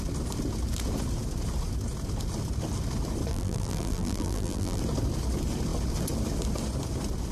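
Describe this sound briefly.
Car driving on a gravel road, heard from inside the cabin: a steady low rumble of engine and tyres on gravel, with a few faint ticks.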